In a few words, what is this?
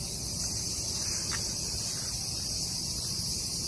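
insects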